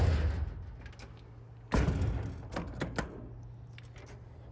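Metal compartment doors on a utility truck's service body slammed shut twice, about two seconds apart, followed by a few light clicks.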